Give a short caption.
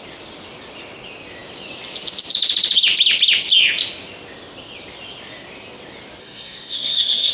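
Common chaffinch singing.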